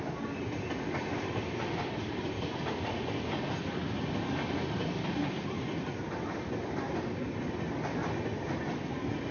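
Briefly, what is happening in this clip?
A passenger express train of LHB coaches running through the station at speed behind an electric locomotive: a steady loud rumble with the clickety-clack of wheels over rail joints as the coaches pass.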